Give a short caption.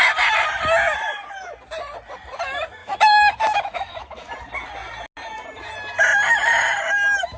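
Many gamefowl roosters crowing from their pens, one call after another and often overlapping.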